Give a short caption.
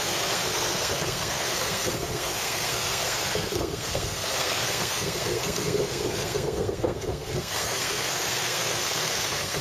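Heavy wind-driven rain pouring down.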